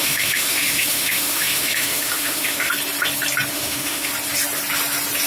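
Onion paste sizzling and crackling in hot oil in an aluminium kadhai, a steady hiss dotted with small pops, over a steady low hum.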